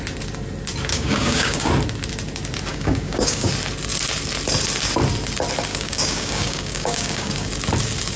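Wooden spatula scraping and turning egg fried rice in a wok: irregular scrapes and light knocks over a faint sizzle.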